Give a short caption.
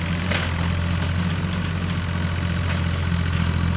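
Yanmar ViO35 mini excavator's three-cylinder diesel engine running steadily.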